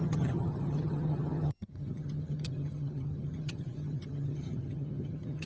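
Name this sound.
car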